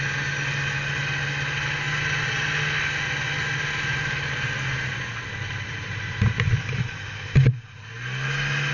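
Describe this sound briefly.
Snowmobile engine running at a steady cruise, heard from the hood.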